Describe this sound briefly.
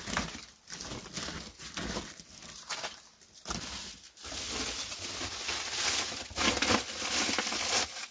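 Dry wood chips and splinters rustling and clattering as they are gathered by hand from a woodpile.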